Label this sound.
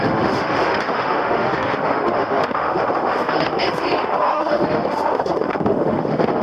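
wind noise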